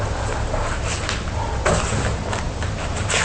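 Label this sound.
paper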